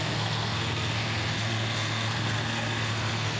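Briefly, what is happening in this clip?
Chevy Nova drag car's Procharger-supercharged V8 idling loudly.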